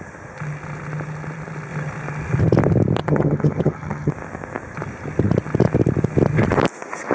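A cat licking and nibbling at its fur close up: rapid wet tongue clicks and smacks, starting about two and a half seconds in and going on until near the end, over a low steady hum.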